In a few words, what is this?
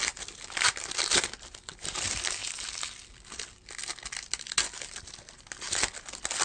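card pack wrapper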